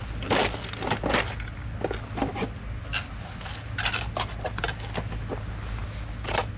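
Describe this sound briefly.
Plastic bait tubs, their lids and a plastic tackle box being handled: a string of irregular clicks and knocks.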